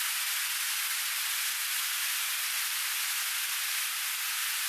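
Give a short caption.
Battered banana slices frying in hot oil in a pan on a portable gas stove.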